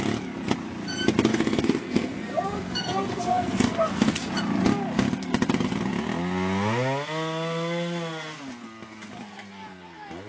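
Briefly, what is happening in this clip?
Trials motorcycle engine blipped and revved in short bursts as the rider works the bike over rocks.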